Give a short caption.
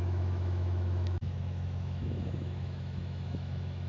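Steady low engine hum of the JR West 87 series Twilight Express Mizukaze, a diesel-electric hybrid train, idling while it stands at the platform.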